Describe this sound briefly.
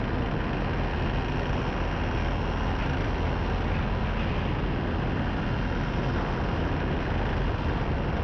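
Paramotor engine and propeller running steadily in flight, holding an even level throughout.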